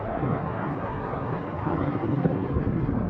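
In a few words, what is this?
engine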